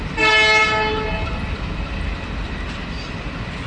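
Diesel locomotive's horn sounding one blast of just over a second, about half a second in, over the steady low rumble of the express train arriving.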